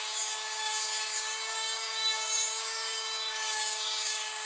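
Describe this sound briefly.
INGCO mini die grinder (rotary tool) with a small cut-off disc grinding into a thick steel strip: a steady motor whine with a loud grinding hiss.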